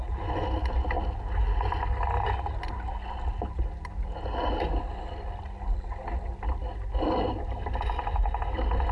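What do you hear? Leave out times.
Wind buffeting an action camera's microphone on a sailboat under way, with water washing along the hull.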